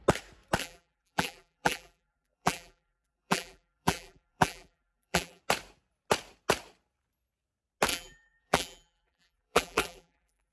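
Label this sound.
handgun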